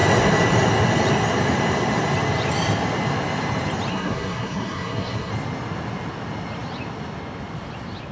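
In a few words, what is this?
streetcar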